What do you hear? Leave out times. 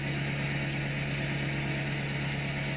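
2012 LML Duramax 6.6-litre V8 turbodiesel idling steadily, still cold from a cold start, with a deep drone through its 5-inch straight pipe and 8-inch axle-dump tip.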